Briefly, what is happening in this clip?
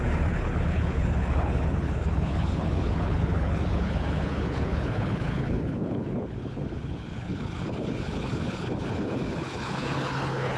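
Heavy traffic on a steep climb: Hino, Isuzu and Mitsubishi Fuso diesel trucks grinding slowly uphill with their engines under load, with cars and motorcycles passing. The engines' pitch rises and falls now and then as the trucks change speed.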